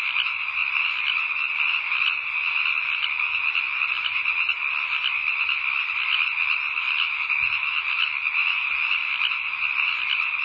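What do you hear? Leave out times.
A steady night chorus of frogs, dense rapid trilling that runs on without a break.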